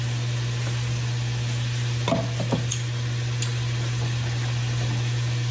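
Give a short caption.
Steady low electric motor hum.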